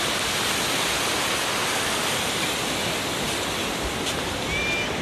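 Sea surf washing steadily onto the beach at high tide: an even, unbroken rushing noise.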